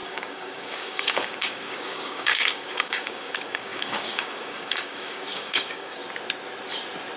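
Hard plastic parts of a Beyblade spinning top clicking and snapping as they are fitted and twisted together by hand: scattered sharp clicks, the loudest about a second and a half, two and a half and nearly six seconds in.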